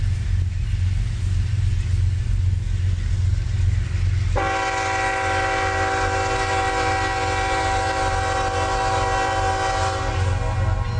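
Diesel freight locomotive's multi-chime air horn, on CSX ES44AH 3172, sounding one long steady blast that starts about four and a half seconds in and lasts about six seconds, over a steady low rumble.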